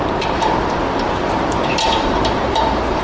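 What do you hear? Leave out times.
Light metallic clicks and clinks as a notched mild steel specimen is set and clamped upright in the vise of an Izod impact testing machine. There are a few scattered taps, each with a brief ring.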